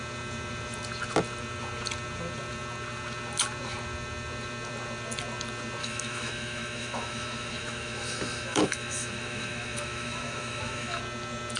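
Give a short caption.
Steady low electrical hum in a small room, with a few sharp clinks and taps on a ceramic plate as rice is eaten by hand.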